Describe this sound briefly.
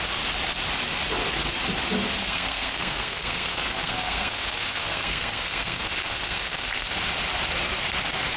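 Steady rain falling on leaves and wet ground: an even hiss with many small close drop ticks scattered through it.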